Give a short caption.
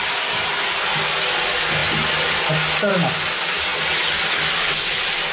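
Small tilapia deep-frying in very hot oil in a kadai: a steady, even sizzle of vigorously bubbling oil.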